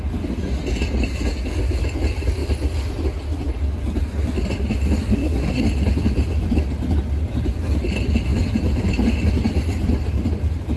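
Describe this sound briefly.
A train running on the rails.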